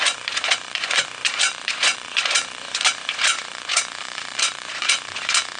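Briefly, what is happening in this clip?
Sewer inspection camera on its push cable being worked through a drain trap.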